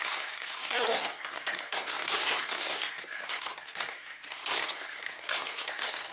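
Thin plastic mailer wrap crinkling and rustling as hands grip and pull at it, an uneven run of crackles throughout.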